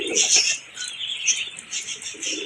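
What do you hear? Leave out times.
A flock of fancy pigeons, fantails among them, cooing now and then.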